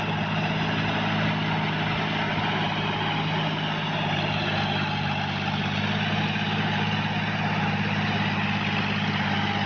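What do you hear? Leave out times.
John Deere 5045D tractor's three-cylinder diesel engine running steadily under load while its cage wheels churn through paddy-field mud.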